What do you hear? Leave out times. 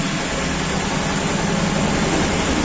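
Steady street traffic noise.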